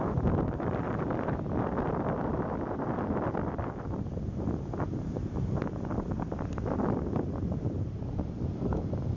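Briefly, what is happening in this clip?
Wind buffeting the microphone over the rush of choppy Lake Michigan surf breaking on a sandy beach.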